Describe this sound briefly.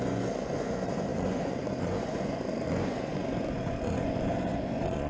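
Lambretta scooter's two-stroke single-cylinder engine running under way, with wind rushing over the microphone.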